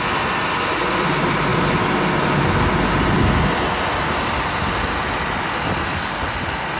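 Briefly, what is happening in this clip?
Large farm machinery running steadily: a continuous engine and mechanical drone.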